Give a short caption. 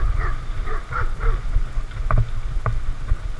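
Mountain bike ridden over a rough dirt trail, heard from a helmet-mounted camera: a steady low rumble of wind and jolting on the microphone, with scattered clicks and rattles from the bike and the ground.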